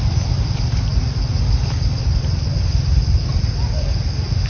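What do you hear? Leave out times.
Steady high-pitched insect drone over a continuous low rumble.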